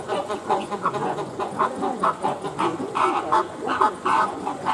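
Flock of flamingos honking and calling over one another: many short calls a second, overlapping into a busy, unbroken chorus.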